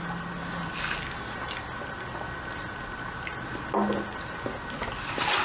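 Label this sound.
drink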